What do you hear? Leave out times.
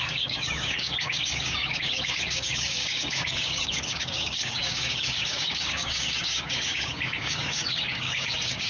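A crowd of small caged birds, budgerigars among them, chirping and chattering without a break, with a steady low hum underneath.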